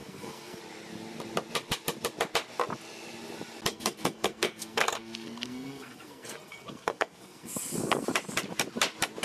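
Claw hammer driving nails into plywood formwork panels: quick runs of sharp, ringing strikes in several bursts. A motor runs steadily underneath.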